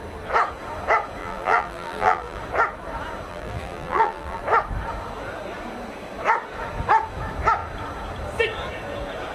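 A German Shepherd barking in short, sharp barks, about two a second, in three runs: five barks, a pause, two more, then four.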